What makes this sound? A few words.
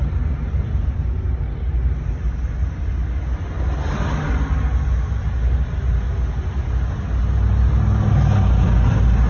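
vehicle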